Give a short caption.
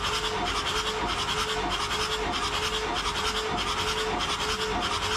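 Six-cylinder marine diesel cranking over on its starter motor for a compression test on cylinder two.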